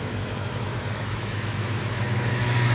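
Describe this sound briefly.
Steady road traffic from an elevated highway.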